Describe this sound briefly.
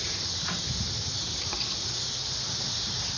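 Volkswagen TDI diesel engine running.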